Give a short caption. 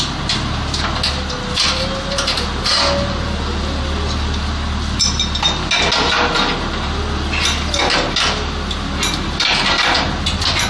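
Scattered metallic clicks, clinks and knocks of a screwdriver and sheet-metal parts being handled on a wall-mounted gas water heater during repair.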